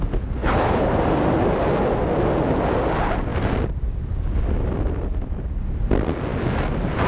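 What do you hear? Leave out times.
Wind buffeting the camera microphone in paraglider flight: a steady low rumble.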